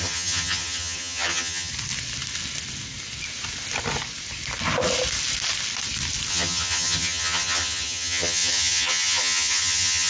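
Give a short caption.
Chopped onions sizzling in a pan over a wood fire, a steady frying hiss, with the scrape and clicks of a spoon stirring them.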